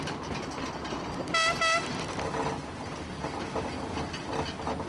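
Narrow-gauge petrol shunting locomotive running with its coach, a steady low rumble of engine and wheels on the track, and two short toots of its horn about one and a half seconds in.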